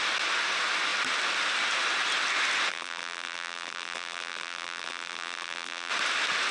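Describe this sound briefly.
Heavy rain pouring steadily on and around a rooftop stork-nest webcam, growing slightly louder, with scattered sharp ticks as drops strike the camera housing.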